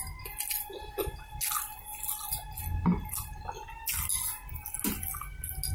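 A person eating rice and curry by hand: quiet chewing with scattered short, wet clicks and smacks.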